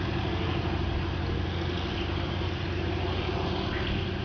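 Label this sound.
bus engine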